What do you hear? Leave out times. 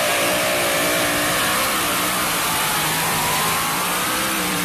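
Supercharged engine of a mini pulling tractor held at a steady rumble on the line, its revs stepping up a few times.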